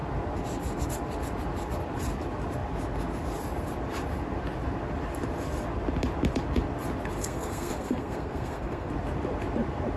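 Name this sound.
handling noise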